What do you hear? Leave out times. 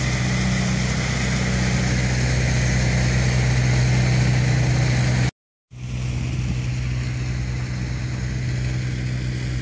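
An engine running steadily at constant speed, a loud low hum that holds one pitch throughout.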